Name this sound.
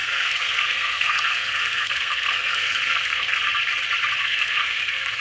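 deep frying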